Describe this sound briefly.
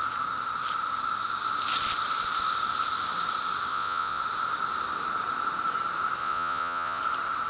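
Chorus of cicadas.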